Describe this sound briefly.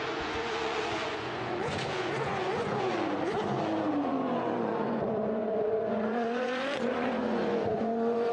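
Ferrari 599XX track car's V12 driving past on a circuit, loud, its revs rising and falling with the throttle and gears, with a few sharp pops from the exhaust.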